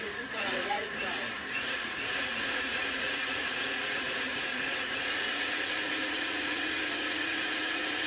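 Countertop blender running steadily, grinding granulated sugar into powdered sugar; the motor runs down in the last second.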